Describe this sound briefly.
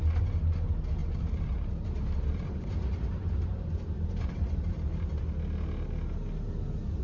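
Cabin noise aboard a Scania OmniCity N230UD double-decker bus on the move: a steady low diesel engine and drivetrain drone with road noise.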